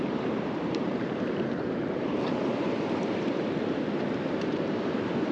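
Steady rushing of stream water, an even noise without a break, with a few faint ticks.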